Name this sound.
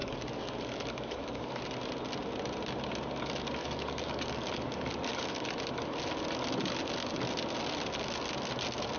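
rain on car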